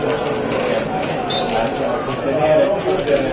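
Open-air football stadium ambience: faint, distant voices from the stands and the pitch over a steady background hiss.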